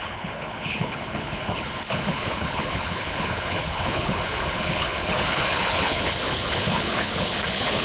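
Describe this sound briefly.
Mallet articulated steam tank locomotive rolling slowly past, steam hissing from its cylinders, getting steadily louder as it draws near.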